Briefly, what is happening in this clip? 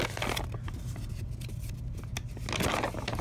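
Sheets of writing paper rustling and crinkling as a folded letter is unfolded by hand.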